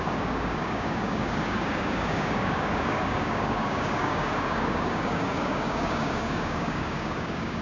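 Steady road traffic noise, swelling a little around the middle.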